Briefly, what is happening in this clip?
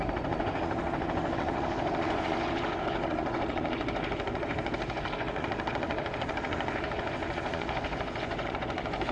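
Turbine helicopter hovering low and close overhead: a steady engine whine over the beat of the rotor.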